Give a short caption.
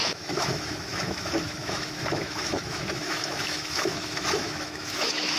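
Wind buffeting the microphone and choppy water splashing around a small sailing dinghy under way, in constant gusty rushes.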